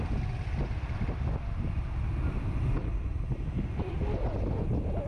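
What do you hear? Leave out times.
Wind rushing over the microphone of a bicycle coasting downhill, with the freewheel buzz of a Koozer XM490 freehub hub, the kind of hub known as a 'tawon' (wasp) for its buzzing.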